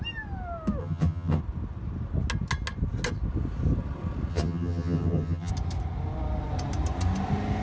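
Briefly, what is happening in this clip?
A kitten trapped inside a car's rear wheel meowing in distress.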